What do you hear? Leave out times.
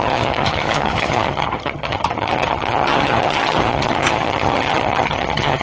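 Clear plastic vapour-barrier sheeting rustling and crinkling as it is handled, pulled and pressed against mineral-wool insulation.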